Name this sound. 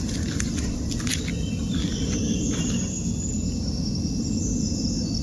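footsteps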